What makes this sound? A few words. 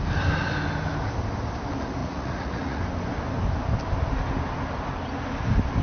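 wind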